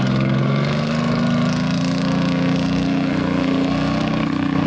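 Diesel engine of a cement mixer truck revving up, its pitch rising over about the first second and then holding steady under load.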